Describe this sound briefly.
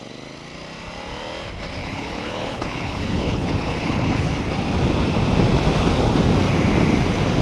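KTM 790 Duke parallel-twin motorcycle accelerating out of a left turn.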